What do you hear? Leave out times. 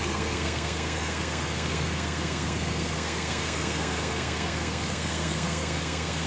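Sawmill running steadily as it saws a large trembesi (rain tree) log: a constant low machine hum under an even rushing noise, with no break or change.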